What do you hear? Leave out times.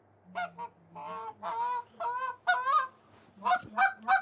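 Goose honking: a few separate honks.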